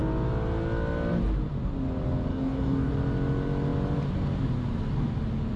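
BMW E46 M3's S54 straight-six pulling hard, heard from inside the cabin through its Eventuri intake and Status Gruppe muffler. The revs climb, fall sharply at an upshift just under one and a half seconds in, climb again, and drop at a second upshift past the midpoint.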